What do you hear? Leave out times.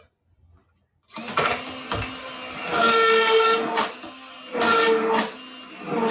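Handheld immersion blender puréeing butternut squash soup in a pot.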